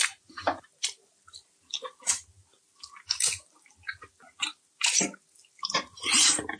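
A person eating close to the microphone: irregular wet chewing, lip smacks and mouth clicks, with a longer, noisier stretch of chewing about five and a half seconds in.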